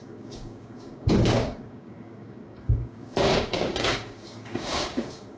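A few knocks and thuds of things being handled and set down. There is a loud one about a second in, a small dull one, then a cluster of knocks from about three to five seconds in.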